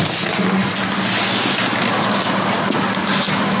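A couple of sharp clicks, then a steady low hum inside the 1999 Toyota 4Runner's cabin from about half a second in, with a few faint ticks.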